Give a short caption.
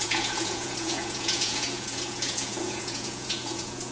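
Water spraying steadily from a shower head fitted with a thermostatic shower-start valve, at full flow while the cold water runs through before the hot water arrives.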